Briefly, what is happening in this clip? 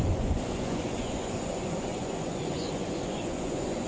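Wetland ambience: a steady high insect hum, with many short, faint bird chirps scattered through it over a low, even background noise.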